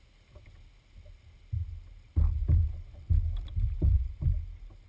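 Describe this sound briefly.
Canoe being paddled: a series of dull, deep thumps and knocks in short clusters, carried through the hull to a camera taped on the bow, over a faint hiss of moving water.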